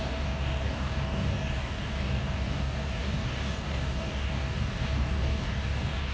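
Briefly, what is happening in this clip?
Helicopter cabin noise in level flight: a loud, steady low drone of rotor and engine.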